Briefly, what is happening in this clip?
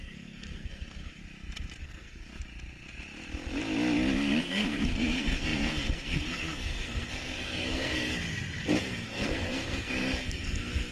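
Motocross dirt bike's engine revving up and down as it is ridden hard round a dirt track, its pitch rising and falling with the throttle and gear changes.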